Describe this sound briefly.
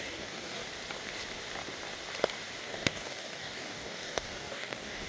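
Steady rain pattering, with a few sharp, louder taps scattered through it.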